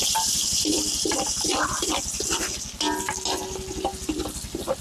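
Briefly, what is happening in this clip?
Metal spatula scraping and tapping against a large aluminium wok while chopped food sizzles in oil, many short scrapes, some leaving a brief metallic ring.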